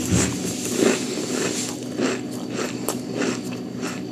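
A person chewing food close to the microphone: soft mouth and chewing noises, about one every half second.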